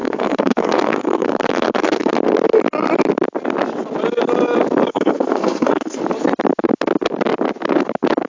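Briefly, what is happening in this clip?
Wind buffeting the microphone on a ship's open deck: a loud, rushing noise that surges and drops from moment to moment.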